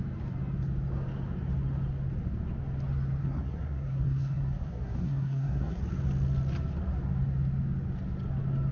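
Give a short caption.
A steady low engine hum with a rumble beneath it.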